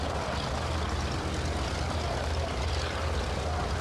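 Le Rhône rotary engine of a Bristol M1C replica monoplane running steadily as the aircraft flies past.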